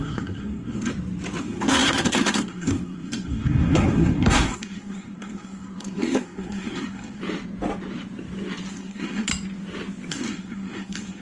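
Metal cutlery rattling in a kitchen drawer as a spoon is taken out, ending in a sharp clatter about four seconds in. Then softer clicks of a metal spoon against a cereal bowl during eating, over a steady low hum.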